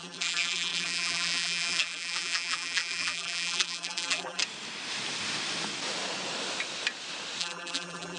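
Portable gas-cartridge camping stove burning: the burner's steady gas hiss, with a few sharp clicks over it.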